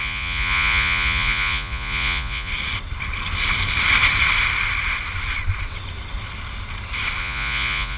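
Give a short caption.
Skis sliding over snow: a continuous hiss that swells and eases with the turns, over low wind rumble on the microphone.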